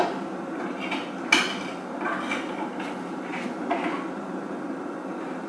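Dishes and utensils clinking and knocking in a kitchen sink as they are handled, in a few separate knocks, the sharpest about a second in, growing sparser near the end.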